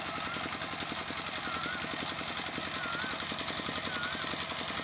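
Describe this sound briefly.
An engine running steadily with a fast, even knocking beat.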